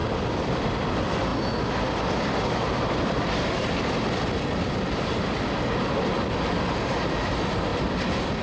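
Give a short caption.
Freight cars (tank cars, covered hoppers and autoracks) rolling past in a steady rumble of steel wheels on rail.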